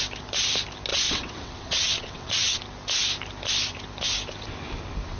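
Pump bottle of Tarte Stay Spray setting spray misting in quick hissing spritzes, about nine in a row at roughly two a second, stopping about four seconds in.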